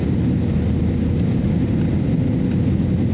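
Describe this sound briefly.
Steady cabin noise of an Airbus A320-family airliner in flight: jet engines and rushing air, heard inside the cabin.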